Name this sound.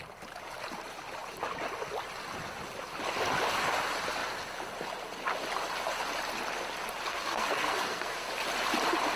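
waves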